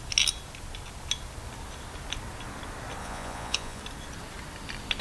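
Light scattered clicks and taps of metal parts being handled as a timing belt tensioner and its bolt are fitted by hand to an engine, with a quick cluster of clicks near the end.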